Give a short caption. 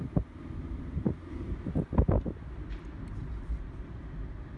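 Steady low road and engine rumble heard from inside a moving car's cabin.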